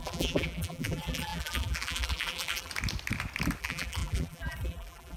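Tennis point on an outdoor hard court: a run of sharp ball strikes and bounces with quick running footsteps on the court surface.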